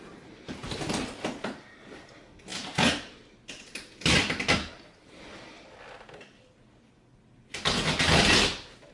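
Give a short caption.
A large piece of carpet being pulled and dragged by hand, its backing scraping and rustling against the carpet underneath in about five separate noisy bursts.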